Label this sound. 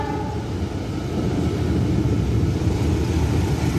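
train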